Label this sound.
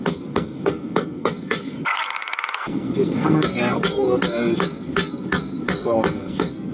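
hammer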